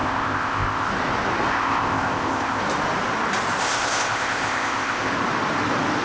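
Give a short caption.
Steady background noise of road traffic, an even rush with no distinct events.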